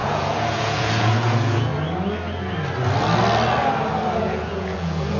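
Engines of several demolition-derby cars revving and running on a dirt track, their pitch rising and falling as they accelerate and slow, with two short bursts of hiss about a half and three seconds in.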